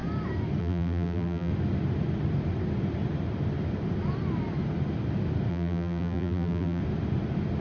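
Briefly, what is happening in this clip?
Jet airliner cabin noise during the landing approach: a steady, deep rush of airflow and engines with no change in level.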